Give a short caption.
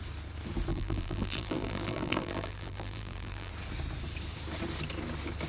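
Water trickling and dripping into a bucket as a soaked towel is wrung out by hand.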